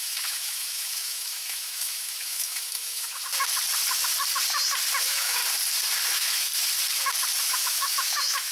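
Marsh ambience: about three and a half seconds in, a bird starts calling in quick runs of short, clipped notes over a steady high hiss. The calls stop shortly before the end.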